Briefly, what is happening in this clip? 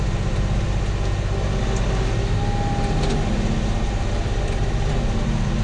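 Kioti tractor's diesel engine running steadily, heard from inside the cab.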